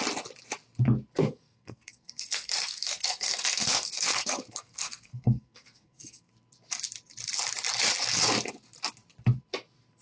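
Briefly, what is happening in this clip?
Panini Select basketball card pack wrappers being torn open by hand.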